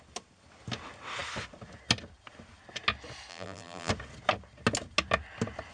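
Irregular clicks and knocks of a hand tool against the plastic and metal of an accelerator pedal assembly under a truck's dashboard, with two brief rustles.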